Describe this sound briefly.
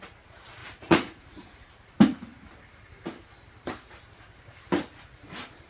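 Irregular knocks and thumps of things being handled and set down, among them a plastic basin of greens placed on a brick stove top. There are about eight in all.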